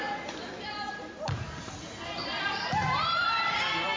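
A volleyball struck twice, two sharp smacks about a second and a half apart with echo from a large gym, the first a serve. Voices call out right after the second hit.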